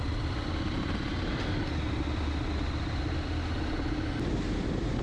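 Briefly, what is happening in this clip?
Motorcycle engine running steadily at low speed.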